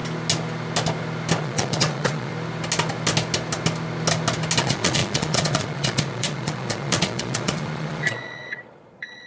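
Microwave oven running with a steady hum while popcorn kernels pop inside a silicone popper, the many sharp pops coming thick through the middle. Near the end the hum stops and the microwave beeps twice, signalling the end of the cooking time.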